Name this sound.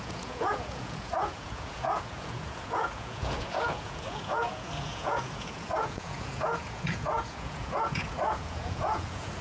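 dog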